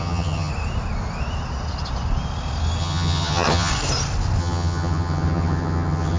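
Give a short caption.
ZD Racing DBX-10 1/10-scale electric RC buggy driving about on grass.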